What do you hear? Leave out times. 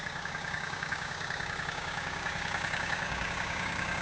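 Ford 1220 compact tractor's diesel engine running steadily at idle.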